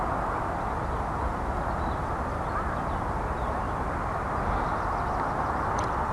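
Steady low outdoor hiss with faint bird calls, and a faint click about six seconds in.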